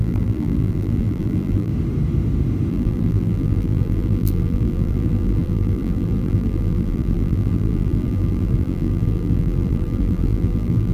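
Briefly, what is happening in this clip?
Steady cabin noise inside a Boeing 737 descending to land: a low rumble of engines and airflow with a steady hum.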